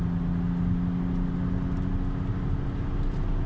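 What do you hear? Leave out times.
Car engine and tyre noise heard from inside the cabin while driving at speed, the engine note shifting up and down with the revs.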